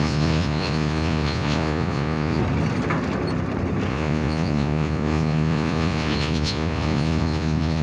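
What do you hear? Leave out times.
Powertrac 445 tractor's diesel engine running steadily under load while driving a mounted paddy reaper, heard close from the driver's seat, with scattered sharp clicks from the working machinery.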